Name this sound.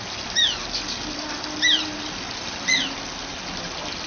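otter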